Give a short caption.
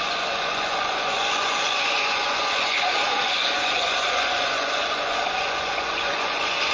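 Racing go-kart running at speed through a lap, heard from on board: a steady motor drone with slight rises and falls in level.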